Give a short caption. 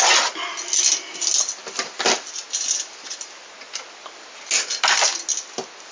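Metal hand tools and electrical wire clicking and clattering while an outlet is wired.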